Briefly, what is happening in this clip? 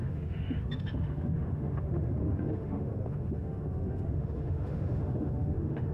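Underwater ambience with a steady low rumble of water.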